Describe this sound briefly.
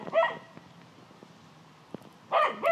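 Cocker spaniel barking in short, sharp barks.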